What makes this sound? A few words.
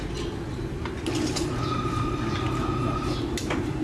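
dishes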